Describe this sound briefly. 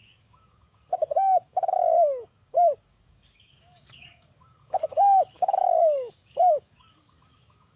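Male spotted dove (tekukur) cooing.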